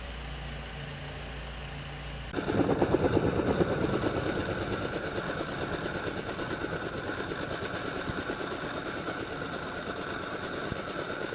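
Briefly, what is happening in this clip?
Kaman K-MAX helicopter's turboshaft engine and intermeshing rotors running. The audio is made of several cut-together sections.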